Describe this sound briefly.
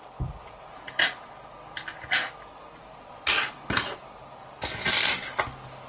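K'nex plastic pieces clicking and tapping as they are handled, snapped together and set down on a wooden table: scattered sharp clicks.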